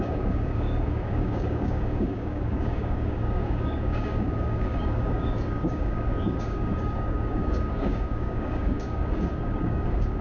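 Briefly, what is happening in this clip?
Moka Railway diesel railcar running along the line, heard from inside the car: a steady low rumble of engine and wheels on rail, with scattered faint clicks over the rail joints.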